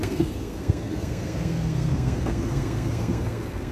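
A car engine running, a low steady hum that swells and then eases off.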